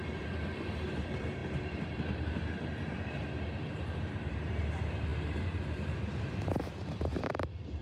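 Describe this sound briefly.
A freight train's cars, including loaded steel coil cars, rolling past close by.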